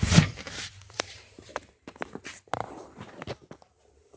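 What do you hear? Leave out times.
Handling noise from school bus seats being rearranged: rustling and scraping of the vinyl cushions, with several sharp knocks from the seat parts and metal frame.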